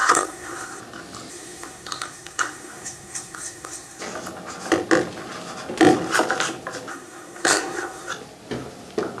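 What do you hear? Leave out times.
Scattered sharp clicks and taps of a plastic surface-mounted light switch being assembled: a screwdriver fastening the switch insert into its box and the cover plate pressed into place.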